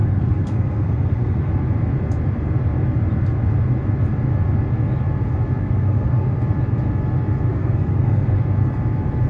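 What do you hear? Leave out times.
Steady drone of a jet airliner's engines and rushing air heard inside the passenger cabin: a deep, even hum with a few faint steady whining tones above it, unchanging throughout.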